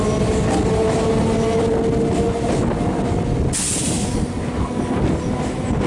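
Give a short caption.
Electric multiple unit (EMU) local train running at speed, heard from beside an open door.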